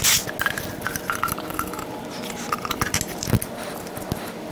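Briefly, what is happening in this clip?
Metal clinks, knocks and light scrapes of a socket extension and loose parts as connecting-rod caps are unbolted from the crankshaft of a Mercedes M156 V8 during teardown. A few sharp, loud clacks stand out among lighter clicks.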